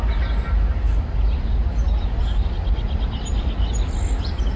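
Outdoor background noise: a steady low rumble with a few faint bird chirps.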